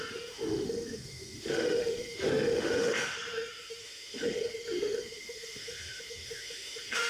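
Steel plates clanking as they are handled and stacked, with two sharp ringing knocks about two and a half and six and a half seconds in, amid a rushing hiss and rumble.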